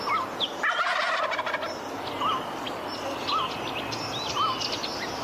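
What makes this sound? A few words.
bird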